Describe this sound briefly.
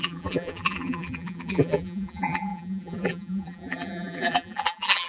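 Water being gulped from a glass in a series of wet swallows and small clicks, over a steady low drone of military fighter jets flying nearby.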